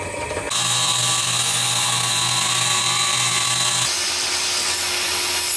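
Workshop power tools in quick succession: a bench drill press running against a plywood piece for about a second, then a benchtop bandsaw cutting a curved wooden part with a steady machine hum.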